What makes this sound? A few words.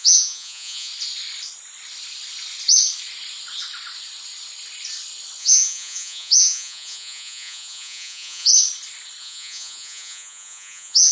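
bird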